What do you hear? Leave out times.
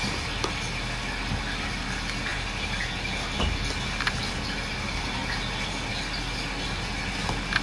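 Steady low hum of the camera's audio, with fleece blanket rustling close to the microphone and a few soft bumps as the blanket is handled.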